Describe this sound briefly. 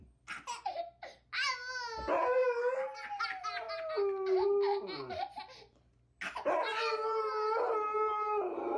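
A husky howling and 'talking' in long, wavering calls, with a toddler giggling and laughing in between and over them.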